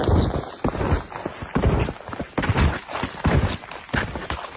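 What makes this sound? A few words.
footsteps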